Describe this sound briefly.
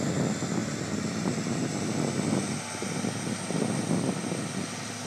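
Big tractor diesel engines working in the field: a red articulated four-wheel-drive tractor and a green tractor pulling a trailed sprayer.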